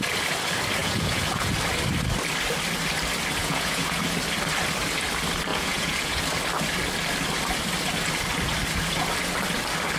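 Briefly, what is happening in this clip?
Steady rushing outdoor background noise with a few short low thumps.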